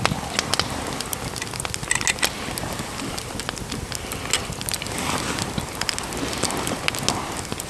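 Small wood fire of split sticks crackling, with irregular sharp pops and snaps.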